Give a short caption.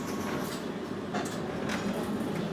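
Steady running noise inside a tram: a low hum under an even rumble.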